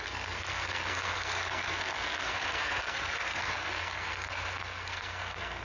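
A large audience applauding, a dense steady clapping that eases off slightly toward the end.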